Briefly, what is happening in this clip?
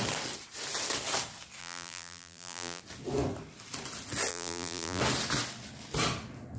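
Clear plastic wrap around a stack of manga volumes being crinkled and pulled off by hand: dense, irregular crackling with sharp rustles.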